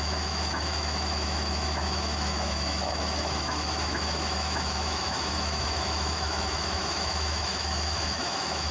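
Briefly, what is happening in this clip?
Doosan DX225LC crawler excavator's diesel engine running, its low hum dipping now and then, with scattered metallic clicks and clanks from the machine.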